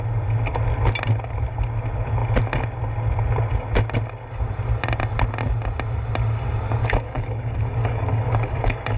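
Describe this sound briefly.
A bicycle rolling over brick pavers and concrete sidewalk, its road vibration carried into a handlebar-mounted GoPro Hero 4: a steady low rumble with frequent sharp knocks and rattles from bumps and seams.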